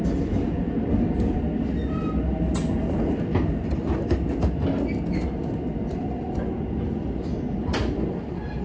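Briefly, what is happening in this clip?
Electric limited-express train pulling out of a station and gathering speed, heard from inside the carriage: a steady rumble of wheels and running gear that grows louder, with a faint rising whine as it accelerates.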